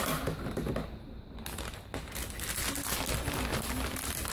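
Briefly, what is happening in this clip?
Clear plastic packaging sleeve crinkling and rustling in the hands as it is opened and its contents pulled out. The crinkling comes in irregular spells.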